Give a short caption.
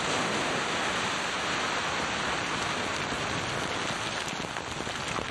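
Rock blasting in open-pit mines.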